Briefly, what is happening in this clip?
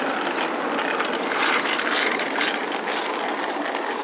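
A large-scale garden railway model train running past close by: a rumble of wheels and running gear with many sharp clicks from the wheels on the track.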